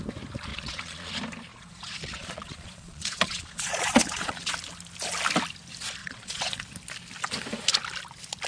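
Shallow muddy water splashing and sloshing in irregular bursts as a person wades barefoot and gropes with his hands through a flooded ditch.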